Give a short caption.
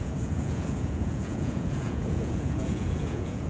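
CN freight train rolling past: a steady low rumble of steel wheels on rail as empty intermodal well cars and covered hopper cars go by.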